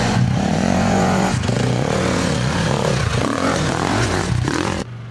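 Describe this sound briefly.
Off-road dirt bike engines working up a steep rocky climb.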